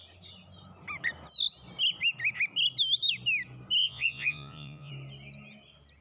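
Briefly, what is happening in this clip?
Oriental magpie-robin (kacer) singing loud phrases of rapid, varied whistled notes.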